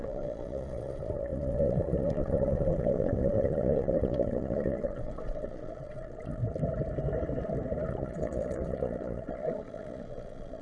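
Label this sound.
scuba bubbles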